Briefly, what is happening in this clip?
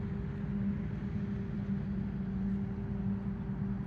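Maize silage harvesting machinery, a forage harvester and tractor, running steadily with an even engine drone and constant hum.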